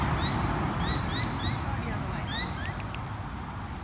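Small birds chirping: many quick, high rising chirps repeating over and over, over a low rumbling noise.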